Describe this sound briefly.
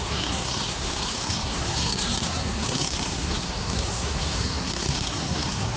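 Plains zebras grazing: soft, irregular crunching of grass being torn and chewed, over a low rumble of wind on the microphone.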